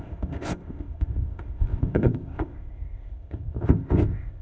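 Knipex pliers being lifted off hooks on a metal pegboard rack: a handful of metal clicks and clinks, the loudest about two seconds in, over a low steady hum.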